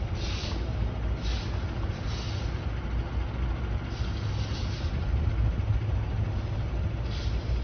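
Outdoor ambience: a steady low rumble with soft hissing swishes that come about once a second, fewer in the middle.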